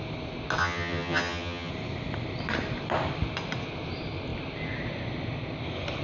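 Spoon clinking lightly against the inside of a stemmed drinking glass while stirring ice cream into soda water: about six faint, scattered taps, the last around three and a half seconds in.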